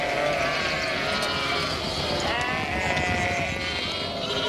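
A large flock of ewes and lambs bleating, with many calls overlapping continuously.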